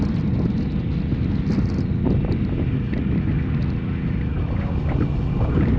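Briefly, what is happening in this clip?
Grass-fire rig moving across rough pasture: its engine runs under heavy wind buffeting on the hood-mounted microphone, with scattered clicks and knocks.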